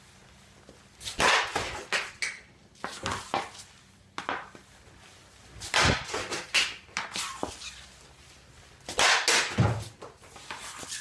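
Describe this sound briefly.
Hockey shots.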